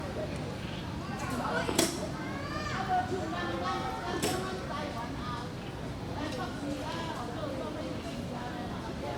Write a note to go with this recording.
in the Park, Child, Aircraft flying through, Sony Hi-MD MZ-RH1 +Sony ECM-MS907